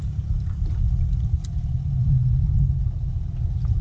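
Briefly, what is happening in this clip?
Strong wind buffeting the microphone.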